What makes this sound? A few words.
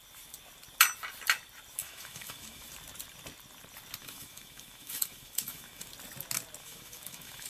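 cooking utensils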